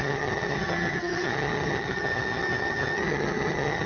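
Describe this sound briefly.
Multirotor drone's motors and DAL 6045 tri-blade propellers whining, recorded from the drone itself. The pitch rises and dips with throttle changes.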